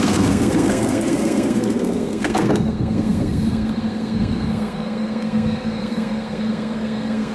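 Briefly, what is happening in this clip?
Passenger door of a Stadler Flirt Sm5 electric commuter train opening at the press of its button.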